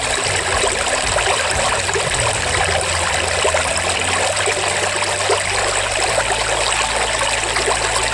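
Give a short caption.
Steady flowing-water sound, like a stream or trickle.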